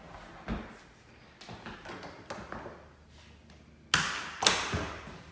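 Interior door's lever handle and latch clicking sharply twice, about four and four and a half seconds in, as the door is worked by hand. Softer knocks and a low thud come before it.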